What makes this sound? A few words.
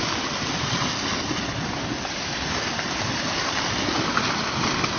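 river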